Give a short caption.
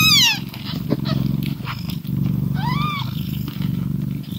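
Nursing mother cat purring steadily in an even pulsing rhythm. Newborn kittens give short high squeaky mews that rise and fall.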